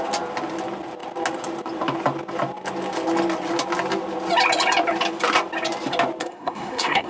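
Unpacking noises: a cardboard box and its inner packing being handled, with scattered clicks and knocks, and a spell of crinkling plastic wrap about four and a half seconds in as a conference microphone unit is pulled out and unwrapped. A steady low hum runs underneath.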